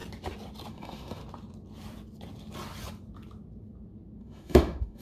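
Rustling and scraping of a thin white cardboard box as its flaps are opened and handled, with a single sharp knock about four and a half seconds in.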